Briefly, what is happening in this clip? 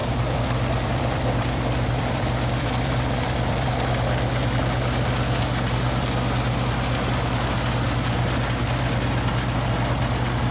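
Tracked excavator's diesel engine running steadily, with water splashing and pouring as the bucket drains and dips into the stream.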